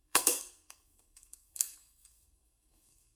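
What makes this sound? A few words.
toy dart blaster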